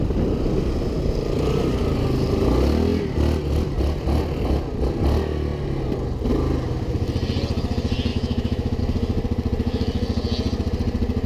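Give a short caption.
Off-road vehicle engine running.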